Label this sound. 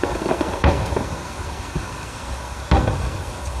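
fireworks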